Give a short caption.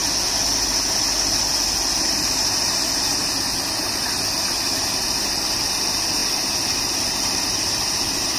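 Electric paddle wheel aerators running in a fish pond: a steady machine hum mixed with the constant hiss and splash of water churned up by the spinning paddles.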